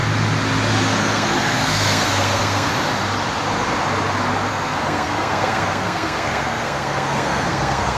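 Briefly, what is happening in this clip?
Steady low hum of a running engine over a background of workshop noise.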